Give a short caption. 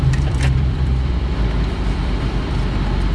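Toyota Tundra pickup crawling over a rough dirt trail, heard from inside the cab: a steady low engine drone whose note shifts a little now and then, with scattered small clicks and knocks from the truck working over the ruts.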